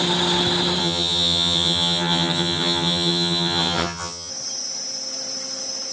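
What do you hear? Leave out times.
Machine tools cutting a heavy-duty truck piston: a steady motor hum under high cutting whines. The whines change pitch abruptly several times.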